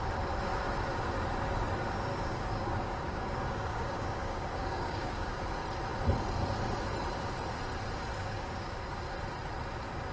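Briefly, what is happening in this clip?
Steady road, tyre and engine noise inside a Hyundai Genesis sedan cruising at highway speed. Five short low thumps come through scattered across the stretch.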